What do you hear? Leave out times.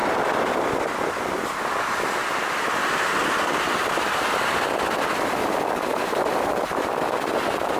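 Diesel railcar approaching slowly along the track, its running noise a steady rush mixed with wind on the microphone.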